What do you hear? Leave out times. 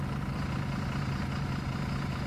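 MAN D0836 LOH64 six-cylinder diesel engine of a Youngman JNP6120GR city bus idling steadily, heard from outside the bus.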